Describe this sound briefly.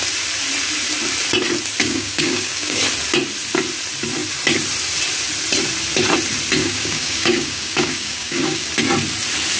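Onion, garlic and chicken pieces sizzling in oil in a large wok, with a metal spatula scraping and clacking against the pan in irregular strokes as it stirs.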